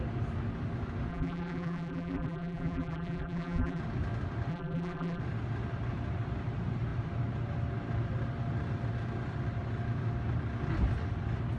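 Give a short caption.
Korail 3000-series electric train heard from inside the passenger car while running: a steady rumble of wheels and car body with a faint, steady whine above it.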